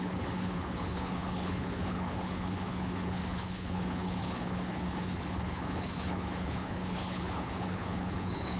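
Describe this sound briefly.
A steady machine hum with a constant low drone, from the vacuum ironing table's blower motor running while a steam iron is worked over cloth.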